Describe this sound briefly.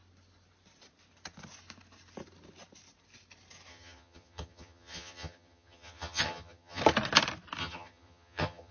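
Blu-ray packaging and disc cases being handled.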